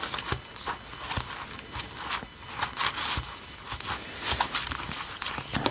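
A stack of printed playing cards being fanned and flipped through by hand, the cards sliding and flicking against each other in quick, irregular snaps and rustles.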